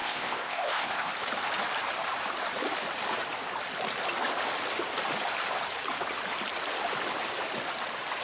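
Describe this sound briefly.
Steady soft wash of small waves on a sandy beach, with scattered faint clicks and crackles through it.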